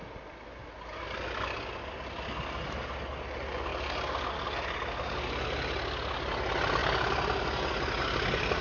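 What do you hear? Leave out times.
Two Class 37 diesel-electric locomotives, each with an English Electric 12-cylinder engine, working hard as they haul a passenger train.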